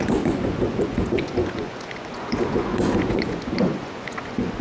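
Porcupine gnawing and chewing a small pumpkin: faint, irregular crunchy clicks, with one sharper crunch about three seconds in.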